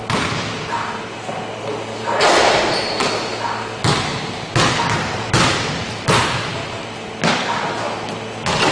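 Basketball bouncing on a hardwood gym floor, sharp irregular bounces about one or two a second, each echoing in the large hall. A couple of short high squeaks are heard, one about three seconds in and one near the end.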